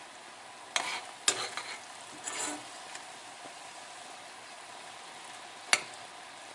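Thick sugar syrup with candied orange peel cubes bubbling in a pan, the syrup reduced to a heavy, jam-like consistency. A metal spoon stirs it and clicks against the pan about half a second in and again half a second later, scrapes briefly, and gives a sharp knock about five and a half seconds in.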